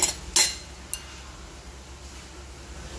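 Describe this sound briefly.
Stainless steel tongs clinking and tapping against a ceramic bowl as noodles are arranged.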